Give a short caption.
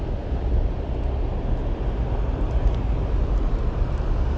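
A steady low rumble, with a few faint light clicks as a spinning rod and reel are handled.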